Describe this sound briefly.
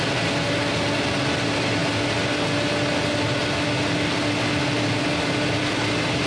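Zund G3 flatbed cutting table running, its vacuum hold-down blower making a loud, steady noise.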